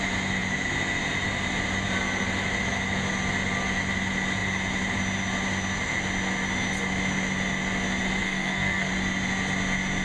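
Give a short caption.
A crane's engine running steadily under load while it lowers a stainless steel fermentation tank through the roof.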